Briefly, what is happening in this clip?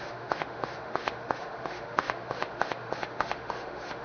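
Metal lathe running steadily with its spindle turning, a constant mechanical hum.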